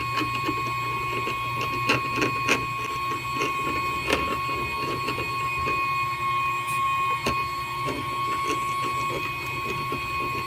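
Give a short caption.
Soldering iron tip dragged and tapped across flux-coated BGA pads on a circuit board while re-tinning them and clearing residual solder, with irregular small crackles and ticks as the flux smokes off. Underneath runs a steady high whine and a low hum from bench equipment.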